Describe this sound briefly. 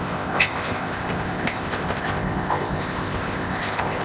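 A string of freight cars, tank cars and a boxcar, rolling slowly in reverse, shoved by locomotives well out of earshot. There is a steady rumble of steel wheels on the rails.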